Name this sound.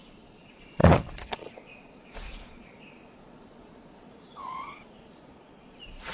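thump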